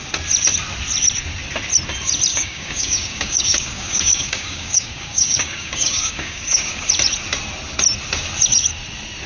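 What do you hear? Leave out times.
Freight train of tank cars rolling past: a low steady rumble with scattered clicks and knocks.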